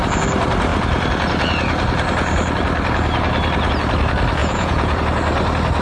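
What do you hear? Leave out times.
Massey Ferguson MF4708 tractor's diesel engine running steadily as it works a flooded rice paddy, a constant low hum.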